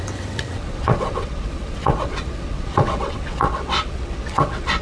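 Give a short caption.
Chef's knife slicing a rolled thin egg omelette into strips on a wooden cutting board.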